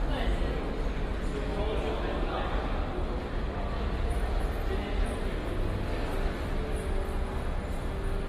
站越站人行地下道, Hsinchu City - Walk in the underground road
Walk in the underground road, Traffic sound, The train runs through